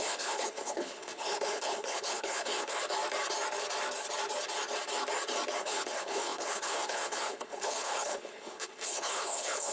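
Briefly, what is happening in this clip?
A few faint clicks as the knife is clamped into a fixed-angle sharpener.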